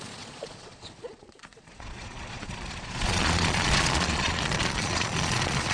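Shopping trolley rolling fast over rough concrete and grit, its small castor wheels and wire basket rattling. It starts softly, grows to a loud rumble about two and a half seconds in, and cuts off abruptly near the end.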